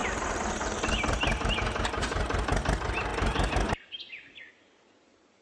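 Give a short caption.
A small engine running at a fast, steady beat.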